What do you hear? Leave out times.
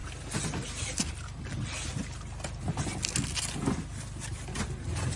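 Knife slicing hands of green bananas off the bunch's stalk: a series of short crisp cuts and snaps through the fleshy crowns, over a steady low hum.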